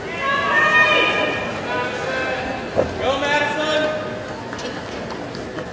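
A faint voice speaking, echoing as if over an arena's public-address system, in two phrases, with a sharp click about three seconds in.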